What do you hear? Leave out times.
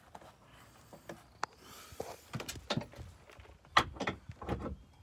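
Scattered knocks and clatter of work under a truck.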